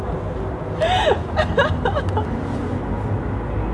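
Steady low rumble of distant city traffic, with a person's brief voice sound about a second in and a couple of fainter ones just after.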